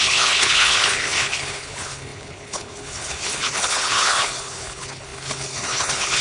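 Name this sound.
leaves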